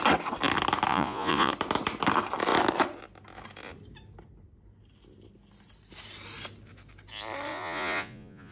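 Slime being handled: dense wet crackling and squishing for about three seconds, then two short squelches near five and a half and seven and a half seconds in.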